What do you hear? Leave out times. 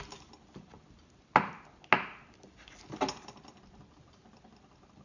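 Kitchen knife knocking against a wooden cutting board while trimming fat from a raw chicken leg: about half a dozen short knocks.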